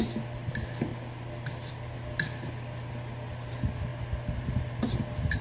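A metal fork clinking and scraping against a plate of pancit noodles, a handful of short sharp clicks spread through. A cluster of softer chewing and slurping noises from a mouthful of noodles comes about three and a half seconds in, over a steady low hum.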